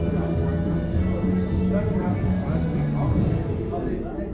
Zürich West, Schweiz - Big Ben Pub Westside
Big Ben Pub Westside, Hardstr. 234, 8005 Zürich
Zürich, Switzerland, 30 December 2014